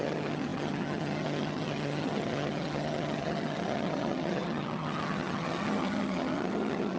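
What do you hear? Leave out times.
Race car engines running loudly and without a break, their pitch shifting up and down as they rev.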